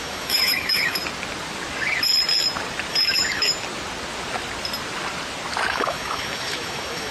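A hooked barracuda splashing and thrashing at the surface on a topwater lure, in several short bursts, with a fuller splash about five and a half seconds in.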